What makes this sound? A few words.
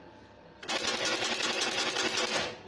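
sole stitching machine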